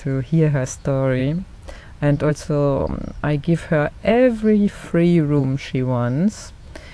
in the grounds of Tusimpe Mission, Binga - i am a girl from Binga...
...we are sitting with Chiza Mwiinde in front of a large hut on the grounds of Tusimpe Catholic Mission the thatched roof offers a nice shade to linger and hides us just about enough from a strong wind which is – as you’ll hear – playing wildly with the dry leaves and bushes around Chiza was born in Binga, a place at the back of beyond as some say, and is now studying geo-sciences at Smith College in the US. We worked together at the local womens organisation Zubo Trust, Chiza as an Intern, me as a multimedia volunteer. I was intrigued by her art of storytelling, especially about rocks, her research so I enticed her into this long interview to share her story with us, her journey as a girl from rural Binga becoming a woman geo-scientist .